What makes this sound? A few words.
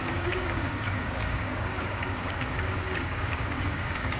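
model train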